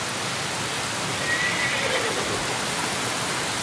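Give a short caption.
Steady heavy rain.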